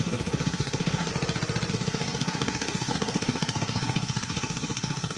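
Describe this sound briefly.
Engine of a small fishing boat passing on the river.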